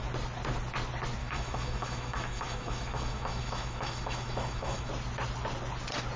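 Oil pastel stroking on black paper: short, irregular scratchy strokes a few times a second as grass is layered on, with one sharper click a little before the end, over a low steady hum.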